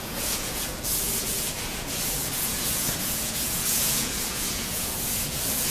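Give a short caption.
A cloth wiping a chalkboard, rubbing off chalk writing in repeated uneven strokes.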